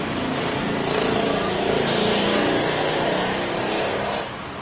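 A motor vehicle's engine running, its drone building up and then dropping away about four and a half seconds in.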